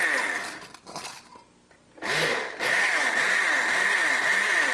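Countertop blender pulsed on a liquid tofu custard mix: a burst that dies away about a second in, a brief blip, a short pause, then the motor runs steadily from about two seconds in.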